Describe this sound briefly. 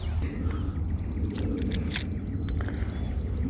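Water sloshing and splashing as someone wades through a shallow creek, over a steady low rumble.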